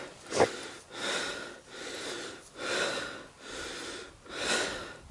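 A person breathing in and out close to the microphone, a breath roughly every second, with one sharper, louder breath near the start.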